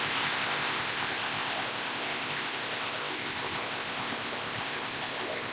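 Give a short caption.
Water pouring in several streams from spouts and pipes down a rock face, a steady splashing rush.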